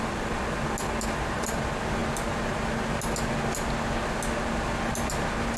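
Computer mouse buttons clicking: about a dozen short, sharp clicks, several in quick press-and-release pairs, over a faint steady hum.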